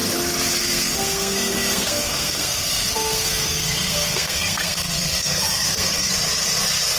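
Sliced onions frying in hot oil in a kadhai, a steady sizzle that is loudest just after they go in. A metal ladle stirring them gives a few sharp clicks against the pan about four to five seconds in.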